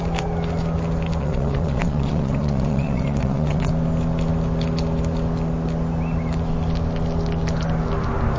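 Steady mechanical hum from a window air-conditioner unit, with sharp little clicks of a gray squirrel cracking and chewing a peanut close to the microphone. Two faint high chirps come about two and a half seconds in and again about six seconds in.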